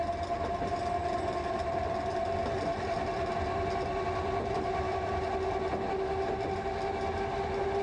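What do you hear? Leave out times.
The nose-suspended drive of a Jōmō Electric Railway Deha 101, its four Shibaura SE-132B traction motors and gears, whining loudly under power while climbing a steady grade, heard inside the car.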